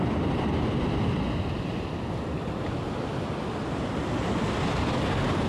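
Ocean surf breaking and washing up a sandy beach, with wind on the microphone; the wash swells louder about four and a half seconds in.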